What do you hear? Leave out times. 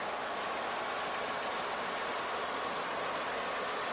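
Kubota ER470 combine harvester's diesel engine and threshing gear running under load as it cuts and takes in flattened rice.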